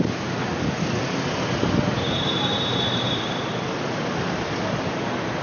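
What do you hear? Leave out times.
Steady road-traffic noise of vehicles running at a curbside.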